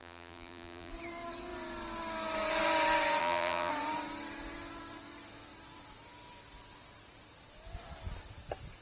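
Syma W1 brushless quadcopter's propellers whining as it flies past, swelling to a peak about two and a half to three and a half seconds in and then fading away as it flies off.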